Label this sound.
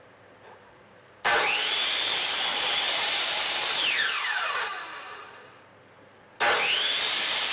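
miter saw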